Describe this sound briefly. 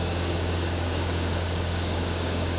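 Jabiru J170 light aircraft's four-cylinder engine and propeller droning steadily in cruise, heard from inside the cabin.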